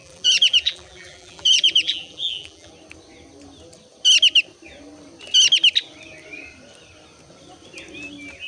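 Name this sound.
white-eye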